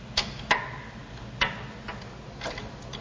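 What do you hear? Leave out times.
Hammer blows on a socket extension used as a punch to knock parts out of a forklift's front end: sharp metal-on-metal strikes at an uneven pace.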